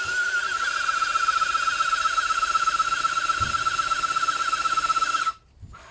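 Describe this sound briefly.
Ryobi cordless drill spinning a cylinder-head valve against its seat to lap it in with cutting compound.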